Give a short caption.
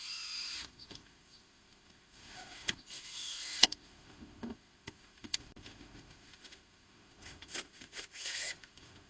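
Cordless drill driving screws into timber in several short bursts, with a wavering motor whine, between sharp knocks and clatter of wood and tools.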